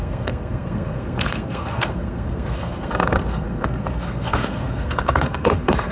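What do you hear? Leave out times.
A picture book's page being turned and smoothed flat by hand.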